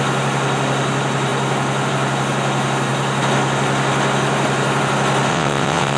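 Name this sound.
fire truck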